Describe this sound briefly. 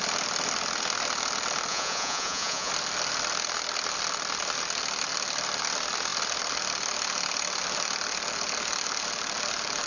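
Impact wrench hammering steadily on a seat-belt anchor bolt that is held tight with threadlocker, working it loose.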